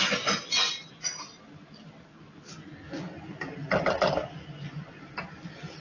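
Kitchen utensils clinking and clattering against cookware: a burst of sharp clinks at the start, another shorter cluster about four seconds in, and a few faint ticks between.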